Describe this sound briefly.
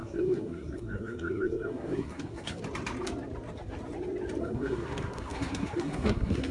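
A flock of domestic pigeons cooing continuously, with scattered wing flaps and clatter as birds land and move about.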